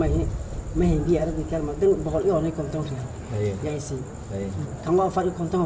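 A man talking, with crickets chirping in a steady, high-pitched trill behind him.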